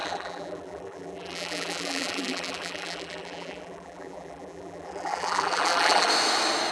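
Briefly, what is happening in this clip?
A man breathing deeply in time with an active stretch.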